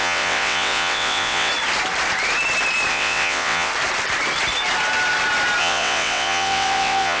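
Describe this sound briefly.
Live audience applauding steadily.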